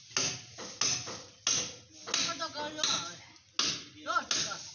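A hand hammer striking in a steady rhythm, seven sharp blows about two-thirds of a second apart, with voices faintly between them.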